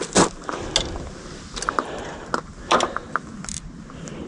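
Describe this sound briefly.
Scattered light clicks and clinks of fishing rods and reels being handled and set down.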